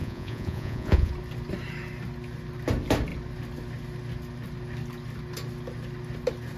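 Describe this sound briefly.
KitchenAid washing machine running, water moving inside the tub over a steady hum.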